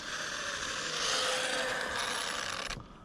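Stretched Arrma Typhon electric RC car driving in on 6S: drivetrain and tyre noise with a faint motor whine falling in pitch, cutting off suddenly about two and a half seconds in as the car stops.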